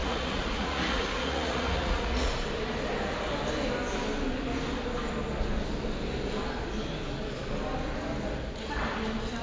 Poznan, Piatkowo district - PKO bank
(binaural) ambience of a specious hall where bank individual customers get their business handled. (sony d50 + luhd pm01bin)
Poznań, Poland, 21 September, ~14:00